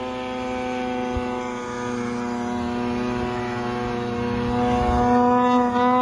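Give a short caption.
Polaris snowmobile engine revving hard and backing off again and again, its pitch rising and falling with each burst of throttle.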